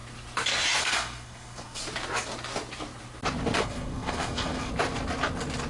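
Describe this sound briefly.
Hands handling foam and plastic model-airplane parts on a table: irregular sharp clicks and knocks.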